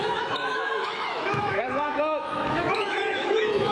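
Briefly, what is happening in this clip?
Basketball game on a hardwood gym floor: a ball dribbling and bouncing, sneakers squeaking as players cut, and players and spectators calling out in a reverberant gym.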